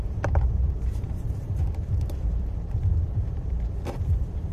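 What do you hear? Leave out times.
Hands and tools working in a car's engine bay: scattered light clicks and taps over a steady low rumble.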